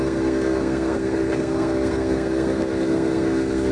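Cabin noise of a Boeing 757-200 in the climb, heard from a window seat over the wing: its Rolls-Royce RB211 engines give a loud, even drone over a steady low hum.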